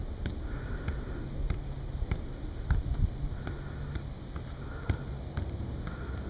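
Soccer ball being juggled with feet and knees: light taps of the ball at irregular intervals, roughly one or two a second.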